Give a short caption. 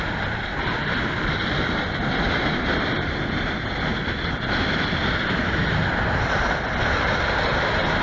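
Wind rushing over the camera microphone.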